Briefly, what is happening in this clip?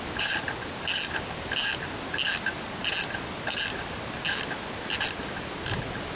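Hand ratchet wrench turning a wheel lug nut through a socket.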